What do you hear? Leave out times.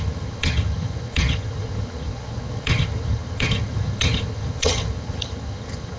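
Cuda Micro Titanium fishing-line scissors snipping clear monofilament line into short pieces.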